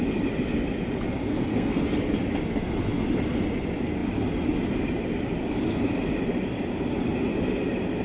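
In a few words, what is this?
freight train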